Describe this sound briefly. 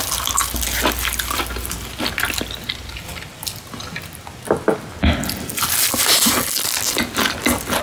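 Close-miked eating sounds.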